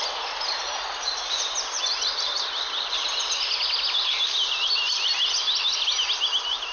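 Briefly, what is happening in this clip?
Dawn chorus: several songbirds singing at once, with overlapping fast trills and chirps that never stop. A faint steady hum of distant urban traffic runs underneath.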